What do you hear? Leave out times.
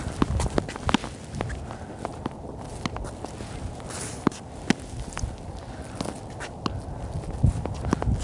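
Solid Spec Tennis paddles hitting a ball back and forth in a rally.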